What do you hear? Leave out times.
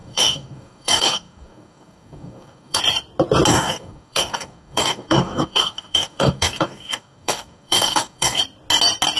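A spoon clinking and scraping against a plate as chopped onions are pushed off it into a cooking pot.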